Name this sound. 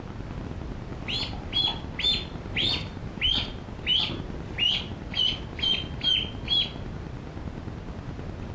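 duckling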